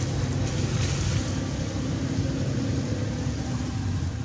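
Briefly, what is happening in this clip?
A steady low engine rumble.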